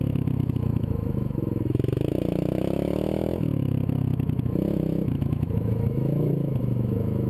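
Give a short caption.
125cc Zongshen pit bike's single-cylinder four-stroke engine running under way, its pitch rising and falling over and over as the throttle is opened and eased off, with several brief drops in between.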